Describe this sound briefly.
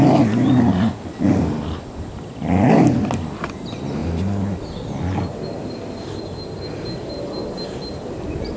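Two dogs, a Brittany and a larger red-coated dog, growling in play as they pull on a rope tug toy.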